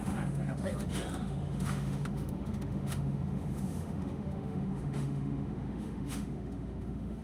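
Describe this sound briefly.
Steady hum of a refrigerated dairy display case with scattered light clicks.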